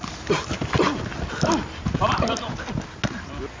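A man shouting short, repeated 'hey' calls about twice a second, a cadence for a footwork drill. A single sharp click comes about three seconds in.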